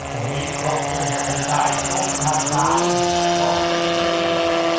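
Electric motor and pusher propeller of a giant-scale RC MTOsport autogyro model (Hacker A150-10 motor) running in flight: a steady tone that rises in pitch a little under three seconds in and then holds.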